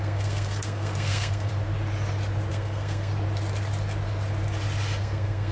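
Soft rustles and squishes of hands setting sesame bun tops onto burgers with shredded lettuce and pressing them down, over a steady low hum.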